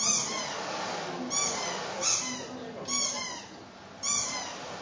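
Corrugated whirly tube swung in circles overhead, giving airy whistling tones of several pitches at once that swell and bend up and down about once a second with each turn.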